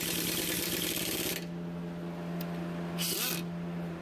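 Impact wrench running on a brake caliper bolt, hammering it tight with a steady motor hum and a rapid rattle. It stops just before the end.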